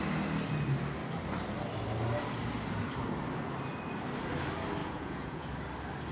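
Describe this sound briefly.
Street traffic noise: a motor vehicle's engine running.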